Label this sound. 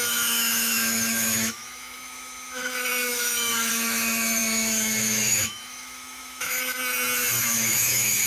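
rotary grinder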